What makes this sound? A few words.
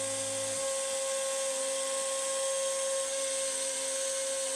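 CNC router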